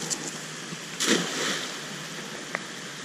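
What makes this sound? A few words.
cast net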